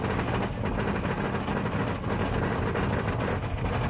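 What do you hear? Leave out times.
Mine-train roller coaster clattering along its track at speed, a fast continuous rattle under wind rushing over the microphone.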